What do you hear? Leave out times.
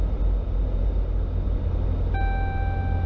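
Steady low road and drivetrain rumble inside the cab of a Ram pickup on the move.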